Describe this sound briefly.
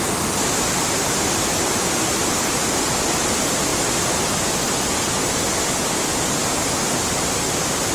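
Loud, steady rush of a tall mountain waterfall and the torrent below it crashing over boulders.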